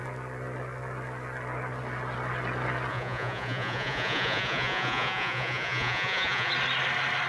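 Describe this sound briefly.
Car engines running steadily with tyre noise on a dirt road, growing gradually louder as the cars approach.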